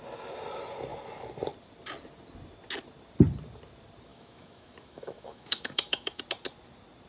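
A man slurps a sip of hot coffee from a glass mug, followed by a few small mouth clicks and a single low thump about three and a half seconds in. Near the end come a quick run of about eight sharp lip smacks as he tastes it.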